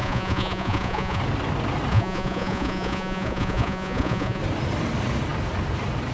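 Steady low rumble of motor traffic running evenly, with no single standout event.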